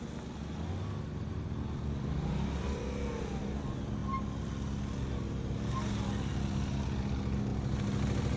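Motorcycle engine revving up and down, its pitch rising and falling several times as the bike works around a tight cone course. It grows louder as the bike comes nearer toward the end.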